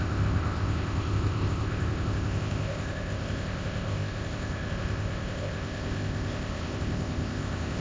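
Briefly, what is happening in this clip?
Small crawler bulldozer's diesel engine running steadily.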